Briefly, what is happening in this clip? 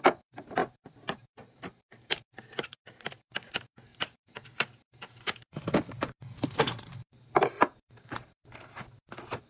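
Irregular clacks and knocks of plastic bottles, yogurt cups and food containers being set into clear plastic fridge organizer bins and on the shelves.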